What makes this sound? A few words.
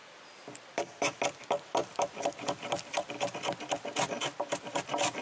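hatchet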